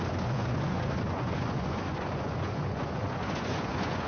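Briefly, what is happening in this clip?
Steady wind rush on the microphone of a camera riding in a moving vehicle, over the vehicle's running and road noise.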